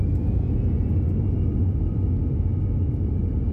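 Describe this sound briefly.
Airbus A321-200's turbofan engines heard from inside the cabin over the wing: a steady low rumble while taxiing.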